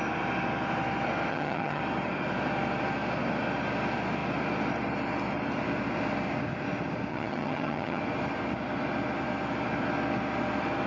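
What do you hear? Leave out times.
Fire appliance's diesel engine and pump running steadily while the aerial platform's monitor sprays water: a continuous drone holding several steady tones.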